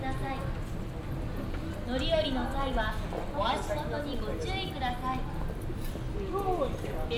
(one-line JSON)
{"title": "yokohama, queens square, moving staircase, announcement", "date": "2011-07-01 12:00:00", "description": "Entering the building from the subway level. A repeated automatic announcement at the moving staircases.\ninternational city scapes - topographic field recordings and social ambiences", "latitude": "35.46", "longitude": "139.63", "altitude": "26", "timezone": "Asia/Tokyo"}